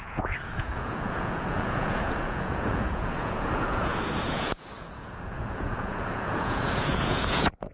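Whitewater rapids at about 3,000 cfs rushing and crashing around a kayak, with waves and spray splashing over the camera's microphone. Near the end the sound suddenly drops to a muffled hush as the camera is dunked.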